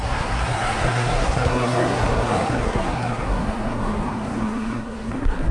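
The engine of an Avtoros Shaman 8x8 all-terrain truck running as it drives across beach sand, over a steady rushing noise. A brief burst of laughter in the cabin is heard just as it begins.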